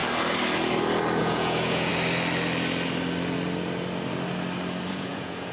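A passing engine: a hiss with a low hum that swells to its loudest about half a second in, then slowly fades away.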